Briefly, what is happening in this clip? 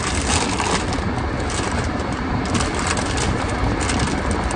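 Popcorn snack bag crinkling and crackling continuously as hands tug and twist at it, trying to tear it open; the bag is hard to open.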